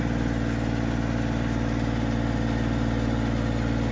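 Massey Ferguson 241 DI tractor's three-cylinder diesel engine running steadily at high revs, its throttle opened just before and held.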